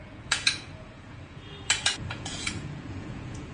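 A metal spoon clinking and scraping against a pressure cooker as thick curry is spooned out into a steel serving bowl: several sharp metal clinks, some in quick pairs about a second apart.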